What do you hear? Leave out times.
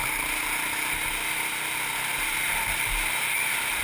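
Honda CRF450X single-cylinder four-stroke dirt bike engine running under way at trail speed, with heavy wind buffeting the on-board microphone.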